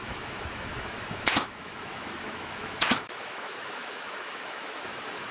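Nail gun firing twice, about a second and a half apart, driving nails through pallet boards into a wooden frame. Each shot is a sharp doubled crack.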